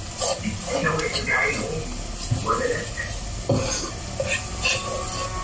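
A utensil stirring and scraping a crumbly flour-and-oil roux around a frying pan, with light sizzling as the flour browns in the meat juices. A few sharper knocks and scrapes against the pan stand out.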